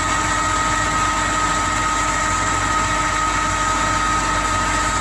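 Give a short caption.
ProtoTrak CNC lathe spindle running at about 950 RPM while an indexable insert takes a finish cut along a propeller shaft. It is a steady machine whine made of several fixed tones over an even hiss of cutting, without a break.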